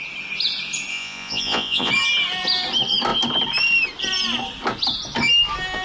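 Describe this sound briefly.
Birds chirping and twittering.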